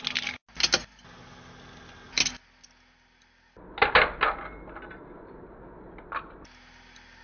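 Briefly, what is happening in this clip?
A car tyre rolling over small plastic toys and a metal tube on asphalt, crushing them with a string of sharp cracks and crunches, some in quick clusters, over the low rumble of the tyre on grit.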